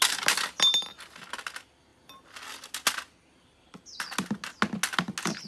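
Hammer knocking and prying at the side of an old wooden loudspeaker cabinet: clusters of sharp knocks and metallic clinks, coming thick and fast in the last two seconds.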